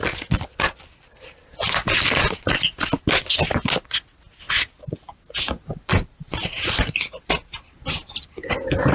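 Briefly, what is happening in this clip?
A deck of tarot cards being shuffled by hand, in bursts of quick card flicks with short pauses between.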